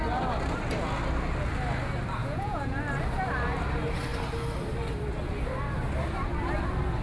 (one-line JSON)
{"title": "Yongyi St., Xiaogang Dist. - Walking in traditional markets", "date": "2014-05-14 08:20:00", "description": "Walking in traditional markets, Traffic Sound", "latitude": "22.57", "longitude": "120.35", "altitude": "15", "timezone": "Asia/Taipei"}